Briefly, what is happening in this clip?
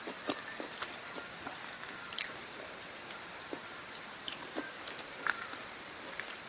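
Close-miked mouth sounds of biting and chewing grilled cuttlefish: a string of short wet clicks and smacks.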